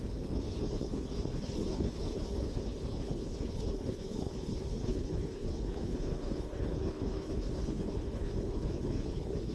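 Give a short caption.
Steady wind rush over an exterior GoPro on a moving Audi R8 at freeway speed, with a faint engine drone that drifts slightly in pitch underneath.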